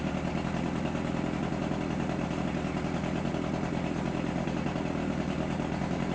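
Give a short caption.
Mercury 50 hp two-stroke outboard running steadily on a test stand with its cowling off.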